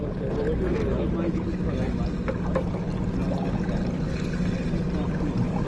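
A fishing boat's engine running steadily at idle, a low even hum, with faint voices of people on deck behind it.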